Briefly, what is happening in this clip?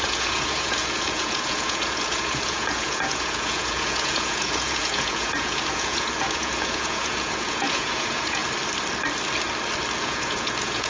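Sliced onions frying in oil in a stainless steel pot: a steady sizzle with scattered sharp ticks, as a wooden spoon stirs them.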